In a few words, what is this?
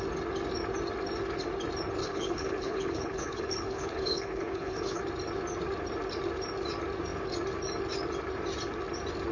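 milling machine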